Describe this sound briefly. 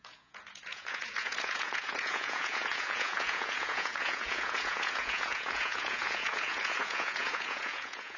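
Audience applause.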